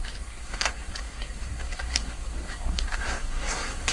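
Scattered plastic clicks and knocks from handling a hand-made PVC miniature speaker array: it is set on its stand and a jack cable is plugged into it. A low steady hum runs underneath.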